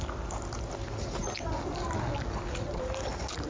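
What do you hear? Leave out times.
A boy chewing and eating soft rice and fish curry by hand, with scattered wet mouth clicks and smacks. A steady low hum runs underneath.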